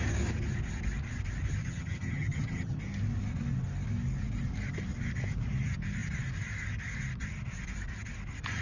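Aerosol can of Rust-Oleum hammered spray paint hissing on and off as it is sprayed, over a low steady rumble.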